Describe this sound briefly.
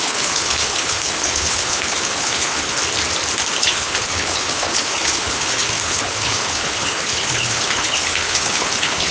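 Steady rain falling onto a puddle of standing water and onto wet leaves, a constant hiss full of small drop splashes.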